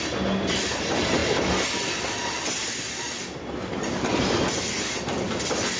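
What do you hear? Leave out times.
Loaded covered hopper cars of a freight train roll past at close range, their wheels clattering over rail joints.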